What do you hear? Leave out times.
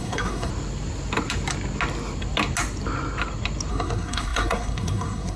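Scattered, uneven small metallic clicks and taps as small bearings and fittings are worked loose by hand from the hub of a Swardman reel mower's rear drive pulley.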